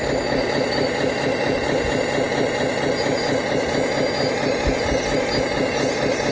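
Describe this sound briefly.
Radio-controlled model Volvo hydraulic excavator running, a steady, evenly pulsing engine-like hum that carries on as it digs and swings.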